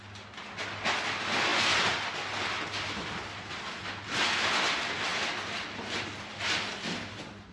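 Brown masking paper rustling and crinkling in repeated swells as a large sheet is unfolded and handled.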